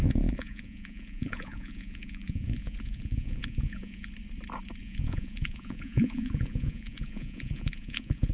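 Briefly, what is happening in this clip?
Muffled underwater water noise picked up by a submerged camera: irregular low surges of moving water with scattered sharp clicks.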